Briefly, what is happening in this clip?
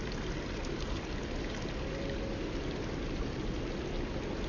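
Garden water fountains running, a stone water wall and an urn fountain: a steady rush of splashing, trickling water.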